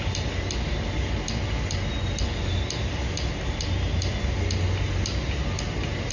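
Repeated sharp clicks from a small handheld gadget, about three a second and slightly uneven, as it is handled while someone tries to switch it off.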